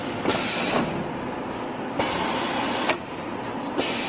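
Roll-winding machine running on black plastic mesh: a steady mechanical noise with several sharp knocks and a hiss that stops about three seconds in.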